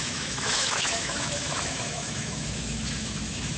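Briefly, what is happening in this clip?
Ice water sloshing in a cooler of iced fish.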